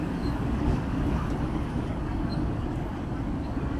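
Hong Kong double-decker tram running along its tracks: a steady low rumble of wheels on rails and motor.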